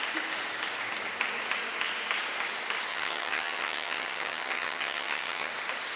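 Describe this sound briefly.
Audience applauding: a dense patter of many hands clapping that holds steady.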